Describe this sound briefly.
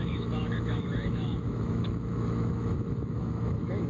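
A sailboat's motor running at a steady pitch, a hum with a constant tone.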